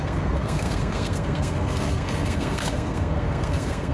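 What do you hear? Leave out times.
A sheet of white paper being folded and creased by hand: faint rustling with a few short soft crackles scattered through, over a steady low room hum.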